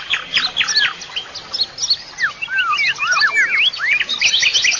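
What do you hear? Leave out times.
Many songbirds singing and chirping at once, densely overlapping: rapid trills of quickly repeated notes and short sliding whistled calls, keeping up without a break.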